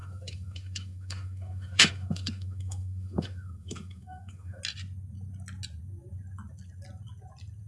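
Wooden chopsticks clicking against each other and tapping candy-coated peanut M&M's on a plate, in scattered irregular clicks, the sharpest about two seconds in. A low steady hum sits underneath.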